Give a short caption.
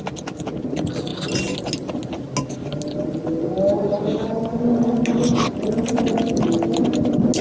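A person chewing and biting food close to the microphone, with crunchy bites and a few sharp clicks.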